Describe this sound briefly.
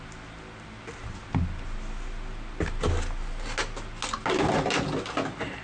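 Cardboard card box and plastic-held trading cards being handled: scattered light clicks and taps as the box is opened and the cards are lifted out and set down on a mat.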